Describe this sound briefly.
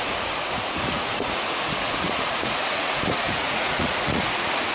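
Ocean surf breaking and washing over sandstone rock shelves, a steady rush of water, with wind buffeting the microphone in short low thumps.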